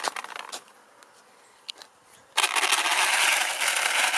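3D-printed RC car with a brushless motor driving over rough pavement: a steady rushing noise of tyres and drivetrain, with a few clicks. It drops almost to silence about half a second in, then comes back suddenly at full level about two and a half seconds in.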